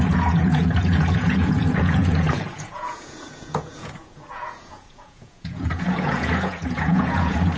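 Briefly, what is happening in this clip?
Air blown by mouth through a hose into a glass demijohn of red wine, the wine bubbling and gurgling as it is stirred up to mix in bentonite and preservative.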